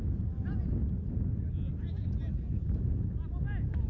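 Wind buffeting the camera microphone, a loud steady low rumble, with brief distant shouts from the pitch several times over it.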